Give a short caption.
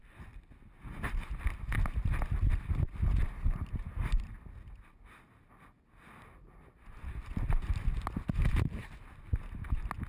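Fast run of knocks and rubbing from a GoPro strapped to a running dog, each stride jolting the camera housing against her body and fur.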